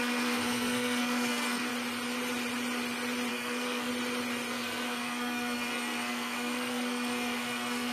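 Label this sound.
motor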